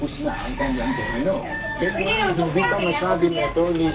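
A bird calling, with people talking.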